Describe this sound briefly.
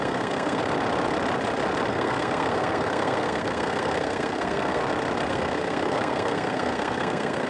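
Husqvarna chainsaw's two-stroke engine, converted to power a giant-scale radio-control airplane, running steadily at a constant speed.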